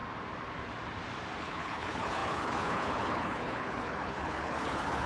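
Steady road traffic noise with a low engine hum underneath, even throughout with no distinct events.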